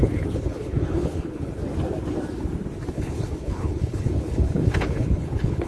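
Wind rumbling on a handheld phone's microphone while walking outdoors, with faint voices of passers-by and a brief knock about five seconds in.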